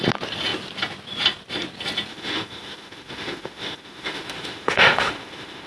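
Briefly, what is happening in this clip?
Brake caliper and pads scraping, rubbing and clicking against a new brake disc as they are worked into place by hand.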